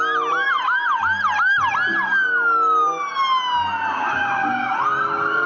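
Several police car sirens sounding at once. A slow wail holds high, falls over a few seconds and sweeps back up near the end, over a fast repeating yelp.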